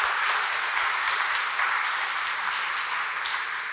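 Audience applauding: many hands clapping together, beginning to die down near the end.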